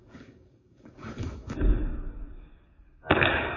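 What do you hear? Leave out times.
A person doing a standing backflip and landing on a carpeted floor: shuffling and a rush of movement as he jumps.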